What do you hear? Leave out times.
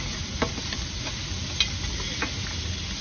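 Burger patties sizzling on a flat-top griddle, a steady frying hiss, with scattered sharp clicks and taps of utensils throughout.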